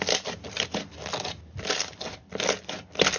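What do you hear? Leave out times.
Slime being pressed, squeezed and stretched by hand: a dense, irregular run of crackles, small pops and tearing sounds.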